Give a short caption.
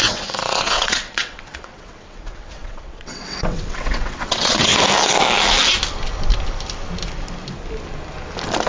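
Car tyre rolling slowly over small objects on concrete and crushing them: several separate bouts of crunching and cracking.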